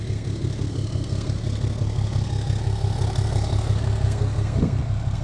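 Pickup truck engine idling with a steady low, pulsing throb, heard up close. A single thump about four and a half seconds in.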